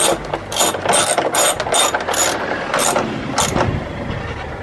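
Ratchet clicking in short, irregular strokes while driving in the T20 Torx screws that hold the front air intake section; the clicks thin out and stop about four seconds in.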